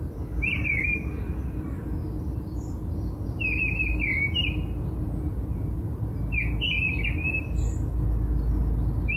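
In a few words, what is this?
bird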